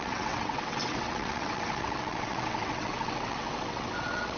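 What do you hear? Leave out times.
Truck engine running steadily, driving the hydraulics of a truck-mounted knuckle-boom crane that is being worked by radio remote.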